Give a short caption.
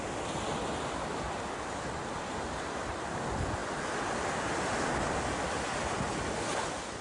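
Small waves breaking and washing up a sandy beach, swelling and ebbing in several surges, with wind buffeting the microphone.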